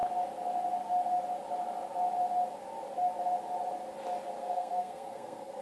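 A Morse code (CW) signal received on the 80-metre band by a Yaesu FTdx1200 transceiver: a single steady-pitched beep keyed on and off in dots and dashes over band hiss, heard through the radio's narrow 500 Hz CW filter. The keying stops about four and a half seconds in, leaving only the filtered hiss.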